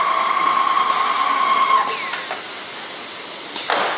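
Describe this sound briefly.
CTP platesetter running, a steady hissing noise that shifts in level in stages.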